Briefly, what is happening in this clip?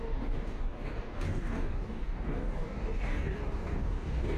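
Hard-shell wheeled suitcase rolling along a jet bridge floor.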